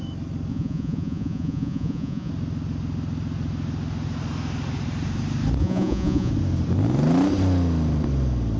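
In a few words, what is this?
car exhaust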